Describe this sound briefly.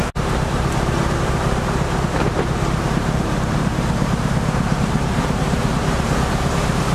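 A fishing trawler's engine and deck machinery running with a steady low hum, over wind buffeting the microphone and rough sea washing alongside.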